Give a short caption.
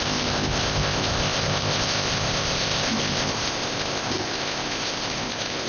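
Fly Geyser's jets of boiling-hot water spraying and splashing onto its mineral mound and terraces: a steady hiss.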